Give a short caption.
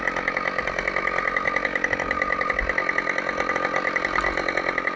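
Husqvarna two-stroke chainsaw running steadily at high revs, cutting into the base of a tree trunk.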